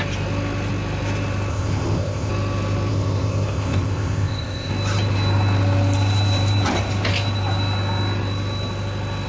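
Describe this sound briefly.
JCB 3DX backhoe loader's diesel engine running steadily under digging load, with scattered knocks of the backhoe bucket striking rubble and stones.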